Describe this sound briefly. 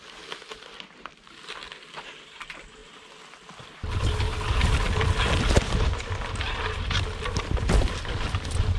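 Footsteps and rustling as someone walks through tall grass and wildflowers, with plant stems brushing the camera.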